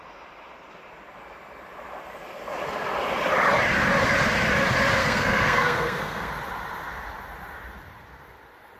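ScotRail Class 170 Turbostar diesel multiple unit passing close at speed, its underfloor diesel engines and wheels on the rails. The sound builds from about two seconds in, is loudest for a few seconds as the train goes by, then fades away near the end.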